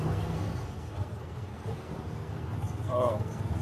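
Auto-rickshaw engine running with a steady low drone, heard from the passenger seat of the open cabin amid street traffic. A brief voice cuts in just past three seconds.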